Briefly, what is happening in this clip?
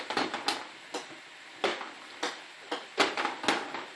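Golf balls knocking and clattering as they run through a homemade golf ball sorter and drop into cardboard boxes.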